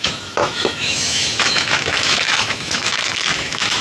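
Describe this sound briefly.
Plastic containers and packaging handled in a clear plastic storage box: a few light knocks.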